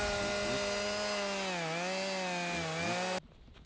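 Chainsaw engine running at high revs with a steady pitch that dips briefly twice, then cuts off abruptly about three and a half seconds in. Quieter footsteps on grass follow.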